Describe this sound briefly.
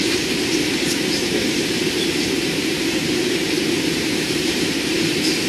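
Steady low room noise in a quiet meeting room: an even, hum-like rumble with a fainter hiss above it, broken only by a few faint clicks.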